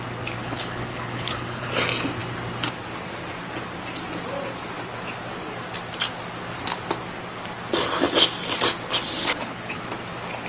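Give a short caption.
Close-up eating sounds of people chewing cooked octopus and shrimp by hand.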